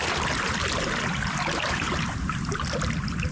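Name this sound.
wading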